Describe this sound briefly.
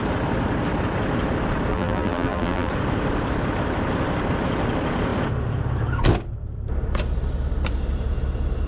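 Kenworth semi truck's diesel engine idling.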